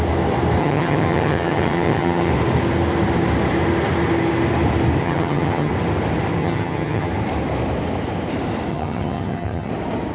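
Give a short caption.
JR Hokkaido H100 series diesel-electric railcar pulling out of the station, its engine running and wheels rolling on the rails.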